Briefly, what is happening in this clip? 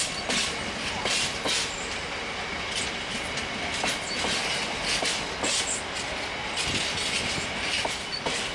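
Freight train of hopper wagons rolling past: a steady rumble with irregular clacks as the wheels cross rail joints, and a faint high wheel squeal.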